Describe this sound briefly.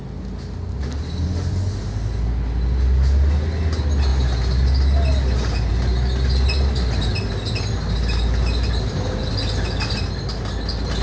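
Scania K310UD double-decker bus engine heard from inside the bus.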